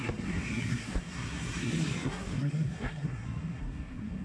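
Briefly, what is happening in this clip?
A heritage train's carriages rolling past close by.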